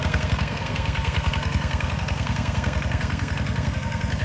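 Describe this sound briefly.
Single-cylinder diesel engine of a two-wheel walking tractor running under load as it pulls a plough through the soil.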